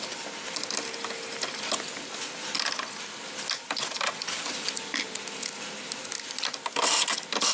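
Scattered light clicks and rattles from the power sliding door's cable drum mechanism on a Honda Odyssey as its cover is fitted and the door is worked by hand, with a denser clatter about three quarters of the way through.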